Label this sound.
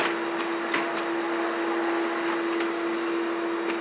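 printer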